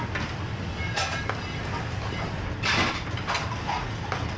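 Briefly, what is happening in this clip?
Restaurant kitchen at a commercial gas range: a steady low rumble under the intermittent scrape and clink of a metal spoon in a frying pan as chicken is stirred into sauce, with voices in the background.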